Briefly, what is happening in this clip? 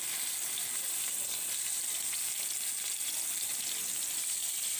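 Spice-marinated fish steaks shallow-frying in hot oil in a pan as more pieces are laid in.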